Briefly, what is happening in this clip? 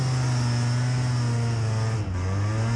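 Arctic Cat Blast snowmobile engine revving up and easing off over and over as it is ridden through deep powder.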